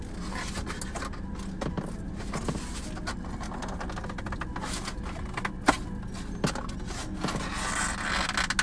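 Cardboard pizza box being handled and worked open: scraping and rustling with scattered sharp clicks, the loudest about five and a half seconds in, and a longer rustle near the end.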